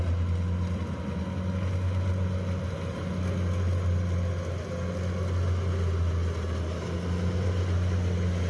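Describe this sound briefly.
Kubota DC-70 combine harvester's diesel engine running steadily under load while harvesting rice, a deep even drone.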